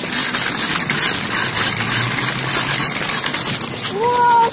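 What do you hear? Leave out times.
Small plastic tricycle wheels rolling over brick paving, a continuous irregular crackling rattle.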